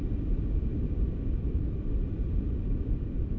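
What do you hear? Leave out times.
Wind noise from the airflow of paraglider flight buffeting a pole-mounted camera's microphone: a steady low rumble.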